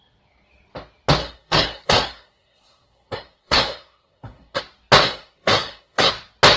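A small hammer striking a plywood board, about a dozen sharp blows: a run of four, a pair, then a steady run of about eight at roughly two a second.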